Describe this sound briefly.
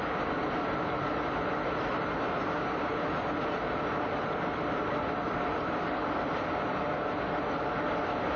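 Loud, steady machinery noise with a few constant tones running through it, unchanged throughout.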